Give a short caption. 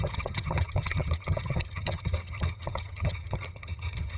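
Knocks and rubbing from a GoPro camera strapped to a dog's back, jostled as the dog moves, with fur brushing against it.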